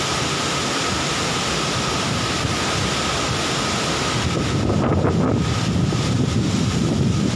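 Heavy rain pouring down in a strong wind, a steady rushing hiss. From about halfway, gusts buffet the microphone and add a rumble.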